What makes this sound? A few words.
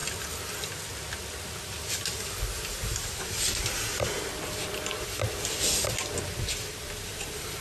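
metal parts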